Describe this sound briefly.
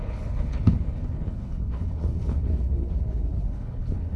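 Handling noise from a handheld camcorder being carried: a steady low rumble with a few scattered knocks and clicks.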